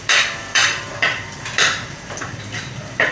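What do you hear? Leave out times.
Metal spatula scraping and clanking against a metal wok while minced garlic and shallots are stir-fried in oil.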